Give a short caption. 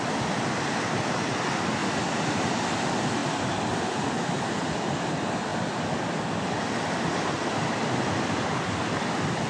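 Sea surf washing and foaming over shoreline rocks: a steady rush of churning water.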